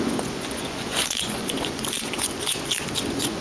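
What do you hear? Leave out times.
A skunk gnawing and chewing a raw carrot: sharp, irregular crunches and bites, coming in quick clusters.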